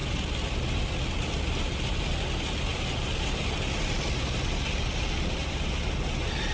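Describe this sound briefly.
Steady car cabin noise while driving on a wet road in heavy rain: a low engine and tyre rumble with an even hiss of rain and tyre spray.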